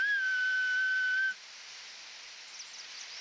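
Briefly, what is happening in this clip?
Two long whistled notes.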